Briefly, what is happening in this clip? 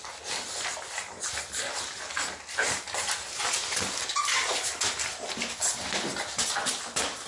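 A litter of Llewellin setter puppies eating a weaning meal from a shared metal pan: a dense, irregular patter of lapping, smacking and small clicks against the pan, with a few short puppy whimpers.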